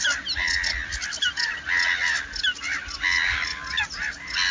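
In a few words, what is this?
birds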